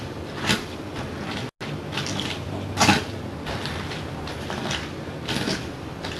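Stone pestle crushing fried chicken into sambal in a wooden mortar: scraping and grinding with a few sharper knocks of stone on wood, about half a second in, midway (the loudest) and near the end.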